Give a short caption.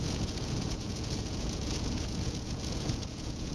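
Seat Leon 1M being driven on the road: a steady rush of tyre and road noise over a low rumble, with no distinct events.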